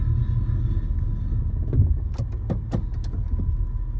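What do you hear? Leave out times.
Vehicle running with a steady low rumble, heard through the glass of a vehicle's cabin.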